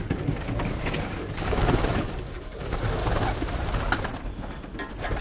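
Domestic pigeons cooing in an aviary.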